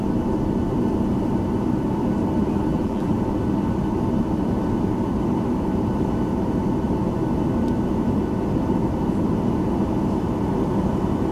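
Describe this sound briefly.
Steady drone inside the cabin of a Boeing 737-900ER airliner on the ground, a constant hum with several high whining tones held unchanged throughout.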